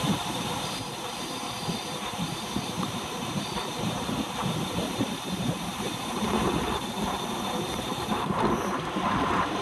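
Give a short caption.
Wind noise on a handlebar-mounted camera's microphone, with road rumble and rattle from a road bike riding at speed in a pack of racing cyclists.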